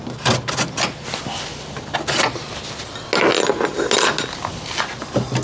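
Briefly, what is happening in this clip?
Plastic and metal parts of a Chevrolet Tahoe's front position-light housing being worked loose by hand: a run of small sharp clicks, knocks and rattles.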